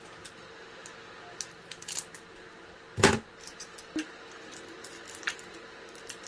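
Small clicks and crinkles of a foil card-pack wrapper being cut and handled. About three seconds in comes a single sharp knock as metal-bladed scissors are set down on a wooden tabletop. A few more light clicks of the wrapper follow.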